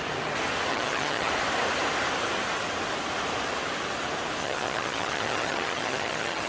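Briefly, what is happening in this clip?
Heavy rain pouring down in a steady, dense hiss.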